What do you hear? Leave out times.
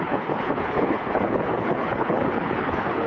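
McLaren's twin-turbocharged V8 accelerating hard.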